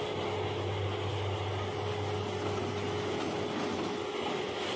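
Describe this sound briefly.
Tractor engine running under load to drive the hydraulic lift of a sugarcane harvester's loading bin as it tips cut cane into a trolley, with a steady whine over the engine.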